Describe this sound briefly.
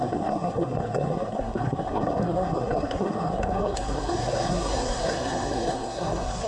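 Underwater sound picked up through a dive camera's housing: a steady low rush of water, broken by a few bouts of higher hissing and bubbling from a diver's scuba regulator.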